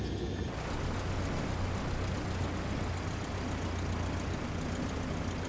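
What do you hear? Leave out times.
Steady low engine drone with a constant low hum under a rushing noise.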